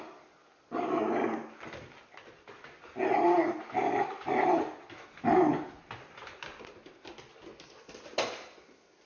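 Goldendoodle puppy barking in play, about six short, loud yaps and growly barks between one and six seconds in. A single sharp knock comes near the end.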